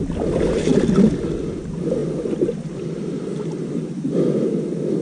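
Shallow marsh water sloshing and splashing irregularly as a person wades through it.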